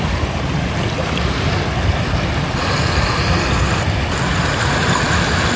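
Steady rushing of flowing water with a low rumble underneath. A brighter hiss joins about two and a half seconds in.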